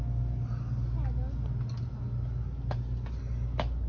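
Steady low hum of a shop's background noise, with a faint voice about a second in and two sharp clicks late on, the second louder.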